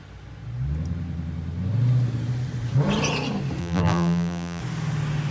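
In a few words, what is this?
car engine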